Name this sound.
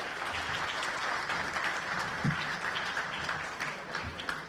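applause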